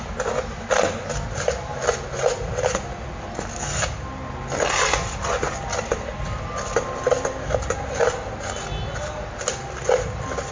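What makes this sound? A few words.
spoon and pot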